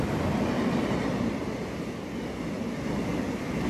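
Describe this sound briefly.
Mugunghwa passenger train passing through a station without stopping, its wheels rumbling on the rails.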